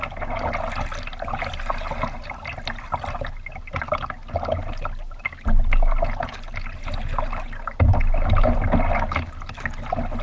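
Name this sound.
kayak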